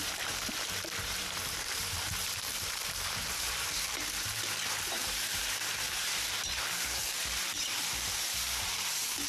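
Pork ribs and freshly added sliced onion sizzling in hot oil in a cast-iron kazan, with a metal spatula scraping and clinking against the pot as the onion is stirred in.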